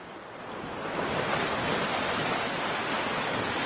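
Ocean surf washing onto a beach, a steady rushing hiss that fades in over the first second and a half.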